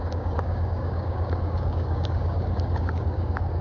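Steady low rumble and rushing noise of a flooded street, with a car driving through the floodwater. Scattered light ticks sound over it.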